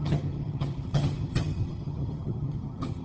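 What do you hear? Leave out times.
Passenger coaches of a locomotive-hauled train rolling past, their wheels clicking over rail joints over a steady rumble. The clicks come faster and louder through the passage as the train gathers speed.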